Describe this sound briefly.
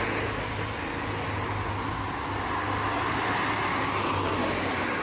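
Road traffic on a multi-lane street.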